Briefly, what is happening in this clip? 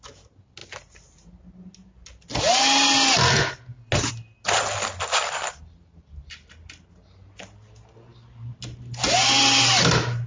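Electric drill driving screws into an MDF cabinet panel.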